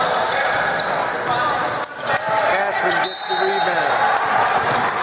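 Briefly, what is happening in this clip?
Basketball game sound in a large gym: a basketball bounced on the hardwood court, with voices of players and onlookers echoing through the hall.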